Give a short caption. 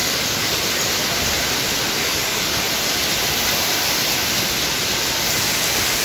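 Heavy rain falling steadily, an even hiss of downpour.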